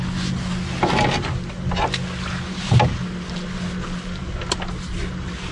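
Steady low hum of a bow-mounted electric trolling motor holding a small fishing boat in place, with a few knocks on the boat, the loudest about three seconds in.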